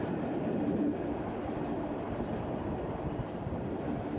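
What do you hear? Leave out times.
Isle of Man Steam Railway narrow-gauge coach running along the track: a steady rumble of wheels on rail with some clickety-clack.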